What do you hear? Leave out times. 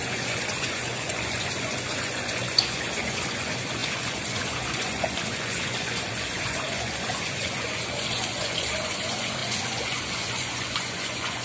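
Pond water trickling and splashing steadily.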